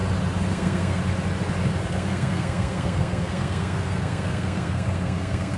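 Yanmar YH850 combine harvester's diesel engine running steadily under load as the machine cuts and threshes rice, a constant deep drone.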